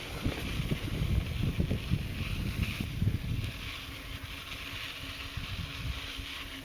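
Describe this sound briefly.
Wind buffeting the microphone of a handheld camera, an uneven low rumble, over a steady high hiss.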